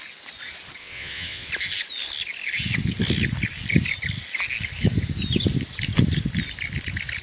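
Small birds chirping in a busy, rapid chatter of short high notes. From about three seconds in, irregular low rumbles come and go beneath them.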